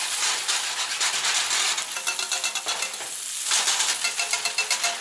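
Sliced carrots and parsnips sizzling in olive oil in a stainless steel skillet. They are being stirred and turned with metal tongs that scrape along the pan.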